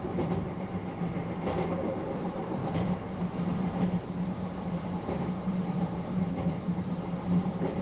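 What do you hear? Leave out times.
Izukyu Resort 21 electric train running at speed, heard from the front cab: a steady running hum with scattered clicks of the wheels over rail joints.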